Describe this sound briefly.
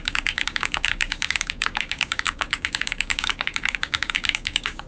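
Fast typing on an F1-8X custom mechanical keyboard with Krytox-lubed Moondrop linear switches, GMK keycaps and an aluminium plate.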